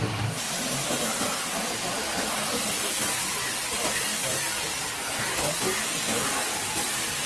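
Compressed-air spray gun hissing steadily as it sprays paint, starting about half a second in.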